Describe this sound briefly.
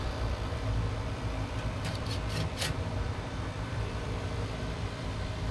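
Trane 8.5-ton package heat pump running with a steady hum, several lasting tones over it. Scattered short knocks, scrapes and clicks come from its sheet-metal access panel being fitted back on and fastened.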